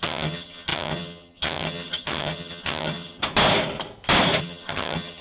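Sledgehammer smashing a microwave oven: about nine heavy blows in a steady rhythm, roughly one every two-thirds of a second, each with a short ringing rattle after it.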